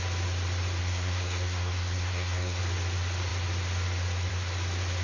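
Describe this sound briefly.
Rice milling machine running with a steady low hum while milled rice streams from its chute into a paper bag with an even hiss.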